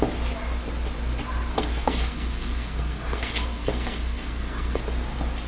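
Hands tossing and pressing chicken pieces in dry breading flour in a stainless steel bowl: soft rustling with scattered light taps, over a steady low hum.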